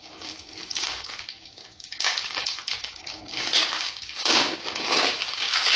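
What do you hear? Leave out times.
Plastic soap wrappers being slit and peeled off bars of soap: crinkling and crackling in irregular bursts with short pauses between them.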